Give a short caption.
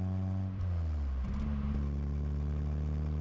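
Alfa Romeo 155 2.0 Twin Spark's four-cylinder engine pulling uphill under load.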